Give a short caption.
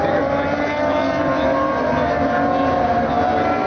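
Several racing motorcycle engines at high revs through a corner, their pitches rising and falling as the riders brake, shift and accelerate, loud and continuous.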